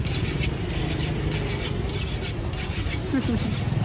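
Butcher's knife drawn again and again across a piece of raw pork held in the hand: a quick run of rasping strokes, about four a second, over a steady low hum of market background noise.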